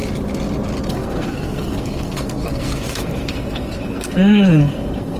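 A person chewing a mouthful of crispy fried chicken sandwich with faint mouth clicks, and a short closed-mouth hum, "mmm", rising then falling in pitch, about four seconds in.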